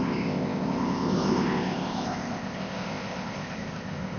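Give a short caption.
Go-kart engines running at high revs as karts pass close by, the sound slowly fading as they pull away down the track.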